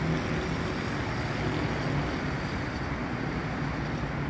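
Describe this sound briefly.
Steady city traffic noise from a multi-lane avenue.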